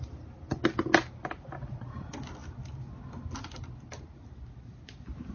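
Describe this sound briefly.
Light clicks and taps from a pencil being handled and set down on a desk.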